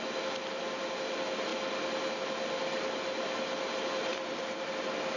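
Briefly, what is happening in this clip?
TIG welding arc on steel from a Primeweld TIG 225x: a steady buzzing hiss with a constant hum tone running through it, broken by a few brief interruptions.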